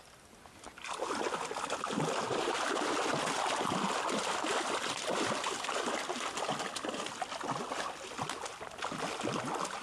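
A hooked trout thrashing and splashing at the water's surface: a dense run of rapid splashes that starts about a second in and dies away near the end.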